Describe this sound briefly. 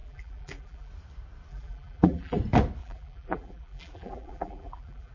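Whiskey poured from a bottle into a glass tasting glass, with small glass clicks.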